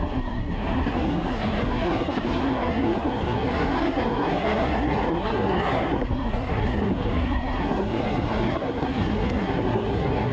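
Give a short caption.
Double-stack intermodal freight cars rolling past close by: steel wheels running on the rails make a steady, loud rolling noise that does not let up.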